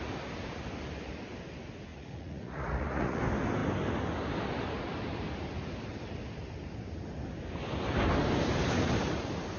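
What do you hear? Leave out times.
Ocean waves breaking on a beach.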